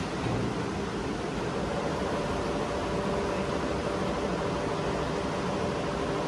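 Steady machine hum and hiss of a CNC nesting router and its bag-filter dust extraction running, with a few steady tones coming in about one and a half seconds in.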